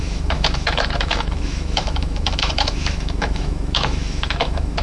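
Computer keyboard typing: a run of irregular keystrokes, with a faint low hum underneath.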